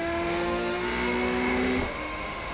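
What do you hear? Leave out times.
Porsche 718 Cayman GT4 Clubsport's naturally aspirated flat-six heard from inside the cockpit, revving up hard and dropping in pitch several times, sometimes suddenly, as the car accelerates and slows around the track.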